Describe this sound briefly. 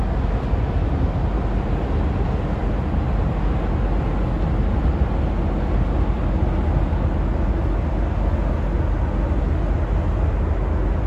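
Steady low rumble and rushing of a bulk cargo ship passing close by: its engine and the water churned by its hull and propeller, at an even level throughout.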